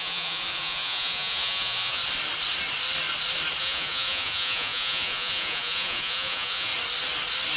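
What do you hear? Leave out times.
Handheld angle grinder with a polishing wheel running against a steel knife blade: a steady high whirring hiss over a faint wavering motor whine.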